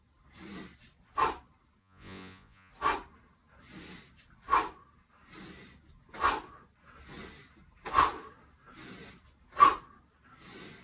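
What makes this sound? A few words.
breathing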